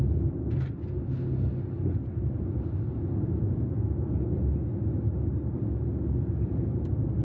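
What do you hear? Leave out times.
Car road noise while driving on a highway: a steady low rumble of tyres and engine.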